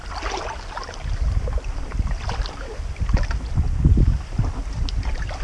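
Shallow creek water sloshing and splashing irregularly as someone wades through it, with wind rumbling on the microphone.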